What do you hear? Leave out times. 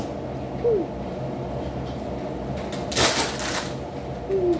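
Eating noises.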